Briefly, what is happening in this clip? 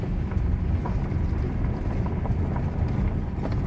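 Vehicle driving on a rough dirt road, heard from inside the cabin: a steady low rumble of tyres and engine, with scattered light knocks and rattles from the uneven surface.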